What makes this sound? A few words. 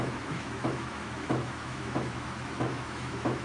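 wind turbine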